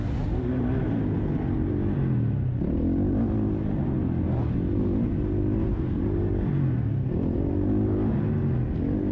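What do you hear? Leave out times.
KTM 450 SX-F single-cylinder four-stroke motocross engine, loud and continuous, revving up and falling back over and over as the bike is ridden.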